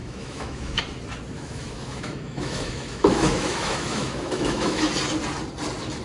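Roof rack parts being handled and moved about: a light click about half a second in, then a sharper knock about three seconds in, followed by scraping and rustling handling noise.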